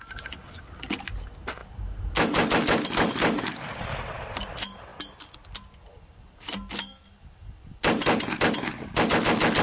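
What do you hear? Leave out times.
Belt-fed 12-gauge shotgun upper on an AR-15/M16 lower firing two rapid strings of shots.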